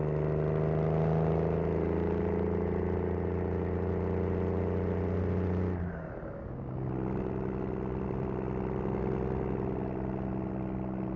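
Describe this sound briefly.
A 2002 Dodge Ram's 5.9-litre Cummins 24-valve inline-six turbodiesel, heard loud through its 5-inch exhaust and 8-inch stack while towing a trailer. It pulls hard under heavy throttle, its pitch climbing slightly.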